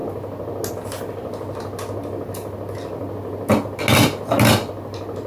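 Plastic Lego bricks clicking and clattering as they are handled and pressed together, with a few faint clicks and then two louder clatters about four seconds in, half a second apart.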